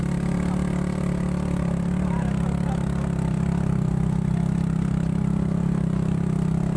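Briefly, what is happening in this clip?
Small motorcycle engine running under way with several riders aboard.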